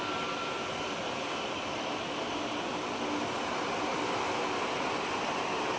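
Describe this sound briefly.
Jet engines of an Airbus A321neo running at taxi power: a steady roar and hiss.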